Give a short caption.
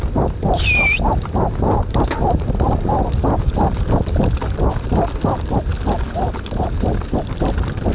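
Mountain bike rolling fast over a sandy, rutted dirt track behind a running dog, with quick, even, rhythmic hard breathing and a low rumble of tyres and bike.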